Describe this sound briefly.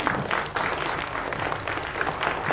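Audience applauding.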